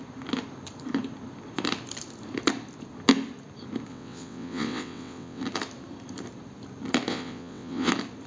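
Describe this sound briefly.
A dry chunk of Koksol edible clay being bitten and chewed.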